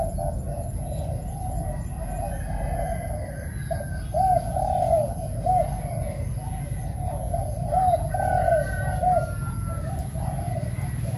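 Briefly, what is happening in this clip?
Spotted dove cooing: runs of short, quick coos in several bouts with pauses between them.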